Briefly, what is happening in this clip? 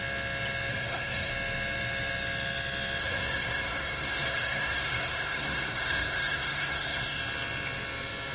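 Small water-circulation pump and ultrasonic transducer running in a water-filled jug. They make a steady high-pitched whine of many tones over a hiss. Some tones drift slowly in pitch, and the level gently swells and fades.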